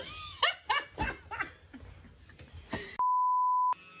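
A steady pure censor bleep lasting under a second near the end, the loudest sound here, with all other sound cut out beneath it. Before it come short high yelps and whines that rise and fall in pitch.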